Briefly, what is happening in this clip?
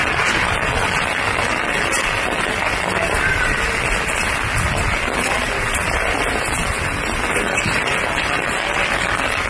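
Heavy rain falling on surfaces.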